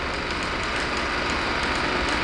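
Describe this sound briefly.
Steady hiss of an old optical film soundtrack with faint irregular crackle, growing slightly louder.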